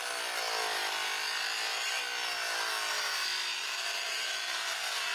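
Corded circular saw fitted with a 7-inch abrasive metal-cutting wheel, running under load as it cuts through a metal shower door. It makes a loud, steady scream whose pitch wavers slightly as the blade works through the cut.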